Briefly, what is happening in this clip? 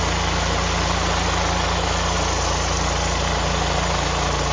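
Whisper Wash Maxima rotary surface cleaner blasting high-pressure water onto concrete, a steady hiss of spray over the continuous low hum of the pressure washer's engine.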